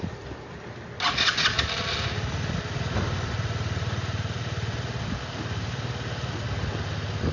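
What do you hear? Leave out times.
A 125cc motorcycle's small engine running as it is ridden, its sound shifting several times.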